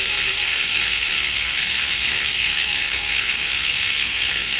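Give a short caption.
Novatec D042SB rear hub's three-pawl freehub clicking rapidly as the rear wheel coasts, a steady ratchet buzz that slowly grows quieter as the wheel spins down.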